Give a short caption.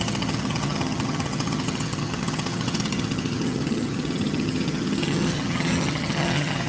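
A small engine running steadily with a droning hum.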